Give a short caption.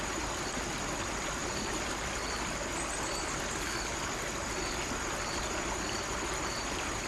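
Small woodland stream flowing and trickling steadily over a low cascade.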